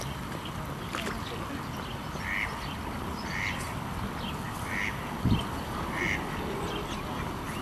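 A duck quacking four times, about a second apart, over a steady low rumble, with a single low thump about five seconds in.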